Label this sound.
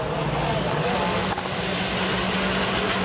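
race car engine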